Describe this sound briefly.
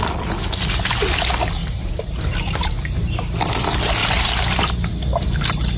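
Water scooped with a plastic dipper and poured back into a bucket of water, splashing and trickling in two spells with small knocks of the dipper in between.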